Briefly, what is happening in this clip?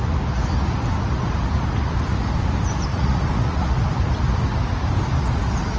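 Steady low outdoor rumble, with a few faint, brief high chirps from birds.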